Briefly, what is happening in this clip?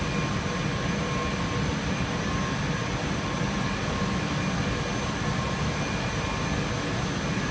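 Steady hum and rush of running machinery in a factory hall, with faint steady whining tones over a deep rumble and no change in level.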